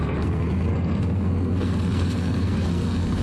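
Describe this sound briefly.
Combine harvester running steadily: a low engine rumble.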